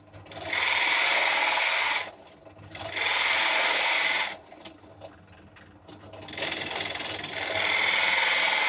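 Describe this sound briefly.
Ozito DP-350U 350-watt bench drill press running, its motor humming steadily.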